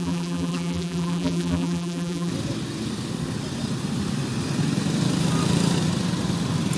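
Steady low background rumble, a little louder in the second half, with no monkey calls heard.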